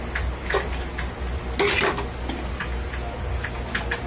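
Light clicks and taps of small parts being handled, with a louder clatter about two seconds in, while a desk electric fan motor is being assembled.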